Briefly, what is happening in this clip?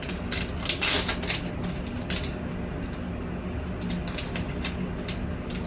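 Metallic foil card pack crinkling and crackling as it is opened by hand, in scattered irregular crackles.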